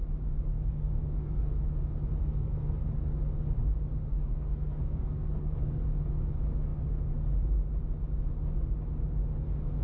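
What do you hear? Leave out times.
Steady road noise inside a car's cabin while driving on a highway: an even rush of tyres on pavement over a low, constant hum from the engine and drivetrain.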